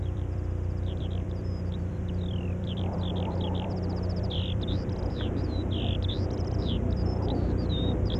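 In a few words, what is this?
bird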